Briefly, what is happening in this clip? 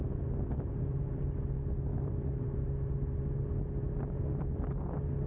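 Suzuki Katana motorcycle engine running at a steady speed, with noise over the microphone.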